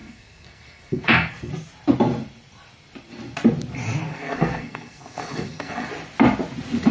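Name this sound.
handling noise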